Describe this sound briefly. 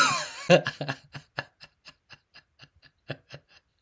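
A man laughing.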